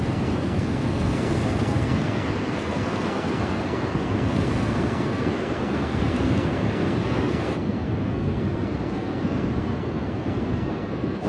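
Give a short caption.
Pickup truck driving.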